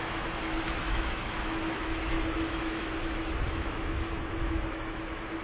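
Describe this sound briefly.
The two Rolls-Royce Trent XWB turbofans of an Airbus A350-900 at takeoff thrust as the jet accelerates down the runway: a steady rush of engine noise with a steady low tone in it.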